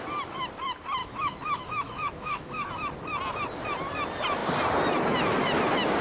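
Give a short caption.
Gulls calling in quick series of short, repeated cries over steady surf.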